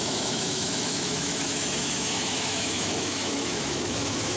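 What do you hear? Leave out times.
Diesel locomotive running as the distributed-power unit at the tail of a loaded coal train passes below, its engine sound fading under a steady hiss of rain and wind noise.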